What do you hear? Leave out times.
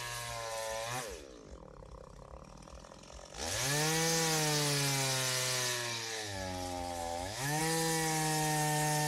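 Two-stroke chainsaw in a chainsaw mill frame, ripping a log lengthwise.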